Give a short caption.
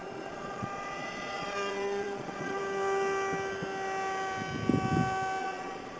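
The motor and propeller of a small homemade foam RC delta-wing plane whining in flight.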